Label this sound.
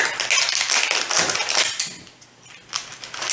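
plastic wrap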